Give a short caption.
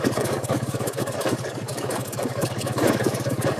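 Motorcycle engine running at a steady pace while riding over a rough dirt track, with wind and road noise on the microphone.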